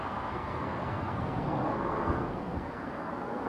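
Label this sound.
vehicle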